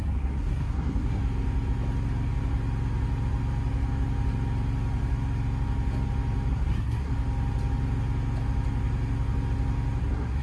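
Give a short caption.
Kohler 20 kW air-cooled natural-gas standby generator running steadily at no load, a constant low hum with a faint steady whine above it, muffled by its sound-dampened housing and an add-on noise enclosure.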